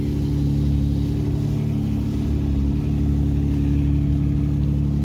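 Off-road vehicle's engine running steadily at low speed, heard from inside the cab as it crawls along a trail, a low even drone.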